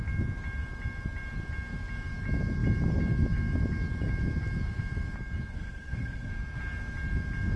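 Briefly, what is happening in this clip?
Multi-note air horn of a Union Pacific GE ES44AC diesel locomotive leading a freight train, sounding for a grade crossing as it approaches.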